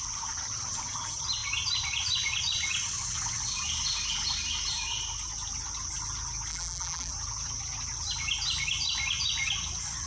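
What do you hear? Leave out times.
Evening insect chorus: a steady high-pitched drone.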